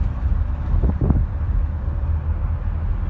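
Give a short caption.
Steady low engine and road rumble of a bus driving at highway speed, heard from inside the cabin.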